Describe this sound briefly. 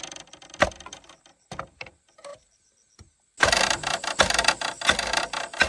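Sharp blows of a tool on bamboo.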